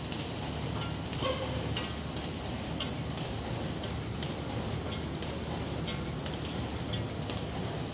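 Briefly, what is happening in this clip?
Automatic folder gluer and box-forming machine running steadily: an even mechanical rumble of its belts and rollers.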